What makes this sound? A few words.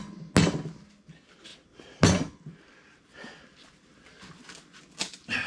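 knocking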